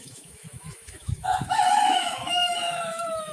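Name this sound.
rooster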